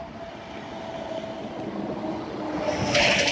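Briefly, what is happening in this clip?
Outdoor road traffic noise, steady.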